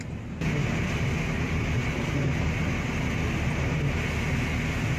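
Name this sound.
truck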